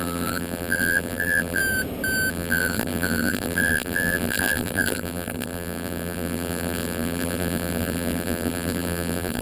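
Glider variometer beeping, about two short beeps a second for roughly five seconds, then stopping, with one more beep near the end: the audio signal that the glider is climbing in lift. A steady rush of airflow runs underneath, with a few sharp knocks.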